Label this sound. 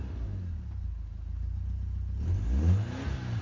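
car engine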